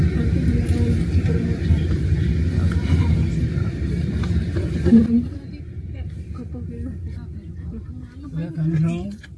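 Indistinct talking over a loud low rumble, which drops off suddenly about five and a half seconds in, leaving quieter voices.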